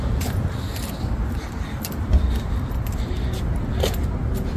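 Footsteps on asphalt with small metal items jingling and clicking in rhythm with the walking, over a low steady rumble.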